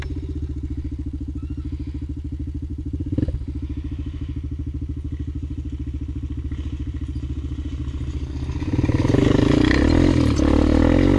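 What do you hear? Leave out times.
Honda TRX250EX quad's single-cylinder four-stroke engine running steadily at low revs.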